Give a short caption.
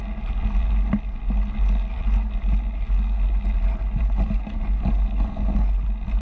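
Mountain bike riding noise picked up by an action camera on a snowy trail: a steady low rumble of wind on the microphone and tyres rolling over snow, with frequent knocks and rattles from bumps.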